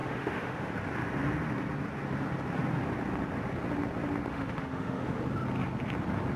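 Steady street traffic noise: cars running past in a city street, a continuous low rumble.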